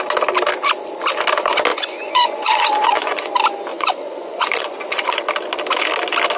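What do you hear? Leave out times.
Bulb sockets being handled and twisted into the back of a Holden VK Commodore's tail light housings: a run of irregular small clicks, scrapes and rattles of plastic and metal.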